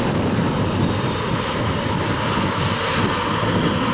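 Embraer ERJ regional jet's rear-mounted turbofan engines running as it rolls along the runway, a steady rushing jet noise.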